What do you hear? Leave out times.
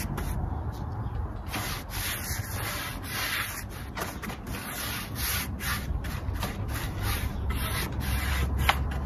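A paintbrush stroked back and forth along rough pallet-wood planks, brushing on wood oil.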